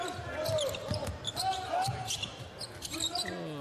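A basketball dribbled on a hardwood court in an arena, over the steady hum of the crowd, with faint voices beneath.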